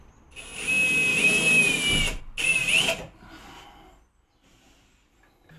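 Power tool cutting a hole through a plasterboard ceiling. It runs for about two seconds with a whine that drops in pitch as it bites, stops, then gives one short second burst.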